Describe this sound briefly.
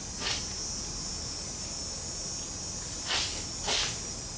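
A steady high-pitched hiss, with three short knocks.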